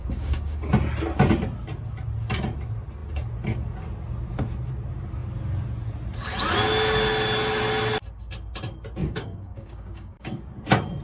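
Cordless drill with a 3/16-inch bit drilling a rivet hole through aluminum angle: one run of about two seconds that winds up at the start, holds a steady whine and stops abruptly. Knocks and clicks from handling the tools and metal come before and after it.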